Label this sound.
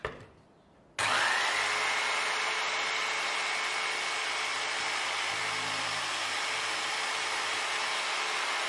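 jigsaw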